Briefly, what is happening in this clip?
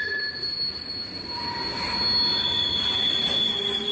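Mixed freight cars of a CSX manifest train rolling past: a steady rumble of steel wheels on rail, with thin high-pitched wheel squeals coming and going.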